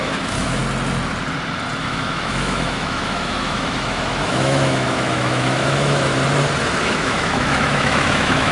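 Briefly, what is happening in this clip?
Cars pulling away from a raised level-crossing barrier and driving over the railway tracks one after another, with engine and tyre noise.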